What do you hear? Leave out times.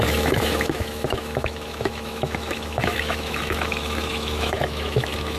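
Spoon scraping and tapping cake batter from a mixing bowl into a baking pan: irregular clicks and scrapes, over the steady drone of a motorised canoe's engine passing on the river.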